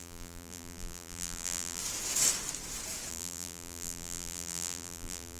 Libertava, Lithuania, in abandoned mansion
abandoned wooden mansion. it's already dangerous to walk inside. roof is half falled down, so the walls. some ambience on the stairs leadng to the second floor...
Utenos apskritis, Lietuva